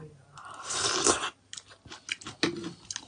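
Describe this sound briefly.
Close-miked eating sounds: chewing and slurping spicy noodle soup with a runny egg, sipping broth from the bowl and a spoon.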